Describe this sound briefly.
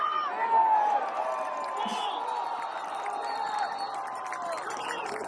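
Football crowd and sideline yelling and cheering as a kickoff is run back and the returner tackled, many voices overlapping.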